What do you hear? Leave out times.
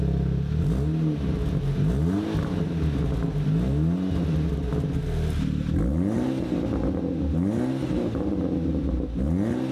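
Audi TT 2.0 TFSI turbocharged four-cylinder with a 76 mm turbo-back exhaust and its valve flap closed.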